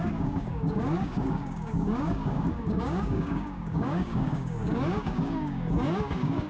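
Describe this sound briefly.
Supercar engine revved hard in quick repeated blips, its pitch jumping up and down, with sharp crackles over the top.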